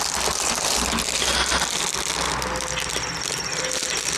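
Clear plastic bags around plastic model-kit sprues crinkling and crackling as they are handled, busiest in the first couple of seconds, then thinning out.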